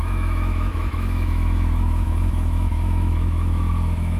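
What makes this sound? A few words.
motorcycle engine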